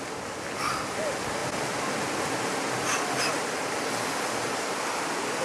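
Steady rush of running water from a river below the bridge: an even hiss that grows a little louder about half a second in.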